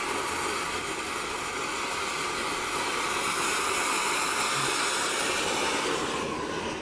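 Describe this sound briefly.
Diwali anar (flower-pot) fireworks spraying sparks with a loud, steady hiss.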